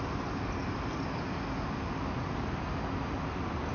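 Steady outdoor background noise: an even low rumble, with a thin high hiss that drops out briefly now and then.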